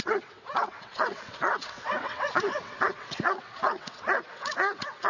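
Young German Shepherd, about eleven months old, barking at a decoy with a bite sack during protection training. The barks come in a rapid, steady run, about two to three a second.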